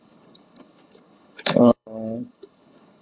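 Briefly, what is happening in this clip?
A few faint, sparse clicks.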